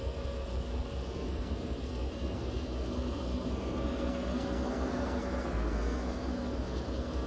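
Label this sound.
diesel engine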